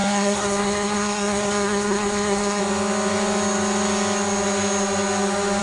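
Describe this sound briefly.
DJI Mavic Pro quadcopter hovering close by.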